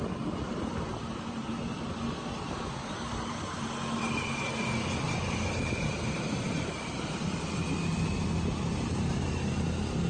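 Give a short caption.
Suzuki motor scooter under way in traffic: a steady low rumble of its engine and the rush of riding, with other cars and motorcycles around.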